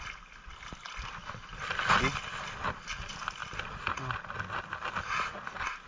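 Wind buffeting a GoPro's microphone in uneven low gusts, with scattered footsteps and knocks on a narrow wooden-plank and bamboo footbridge.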